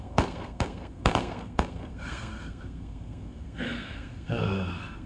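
Four gunshots about half a second apart, then a short voice-like sound near the end.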